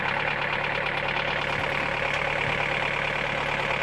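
Volkswagen T4 van's engine idling steadily.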